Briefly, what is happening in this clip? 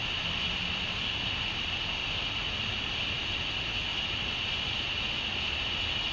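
Steady outdoor background of low rumble and a constant high hiss.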